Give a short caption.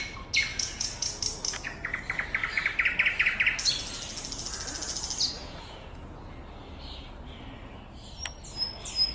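Nightingale singing: phrases of rapid repeated notes, some high and clicking, others lower and buzzing.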